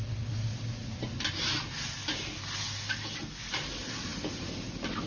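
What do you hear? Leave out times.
A metal spatula stirring and scraping a frying yellow spice paste around a wok over a wood fire.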